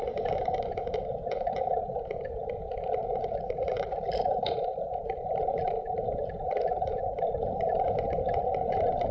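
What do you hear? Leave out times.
Road noise from a bicycle ride recorded on a helmet-mounted camera, with passing car traffic.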